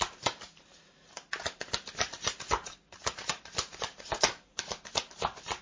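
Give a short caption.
Tarot cards being shuffled by hand: a long run of rapid, crisp card flicks, with a few short pauses.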